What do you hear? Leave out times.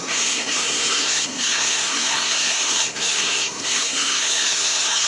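Bandsaw blade cutting through a block of firewood log.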